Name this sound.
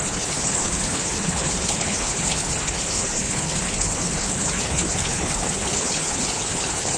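rain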